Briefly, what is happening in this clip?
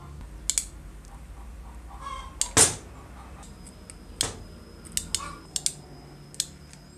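Irregular sharp clicks and taps of wires, crimp connectors and the trigger switch being handled and seated in the drill's open aluminium handle housing.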